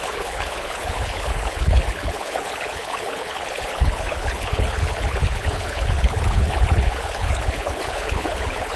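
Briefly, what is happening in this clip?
Shallow rocky mountain stream running over stones and through a small riffle: a steady rush and ripple of water, with a low rumble that comes and goes underneath.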